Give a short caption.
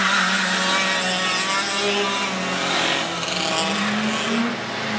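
Two racing karts accelerating down the straight and passing close by: their engine notes climb as they approach and drop away as they go past.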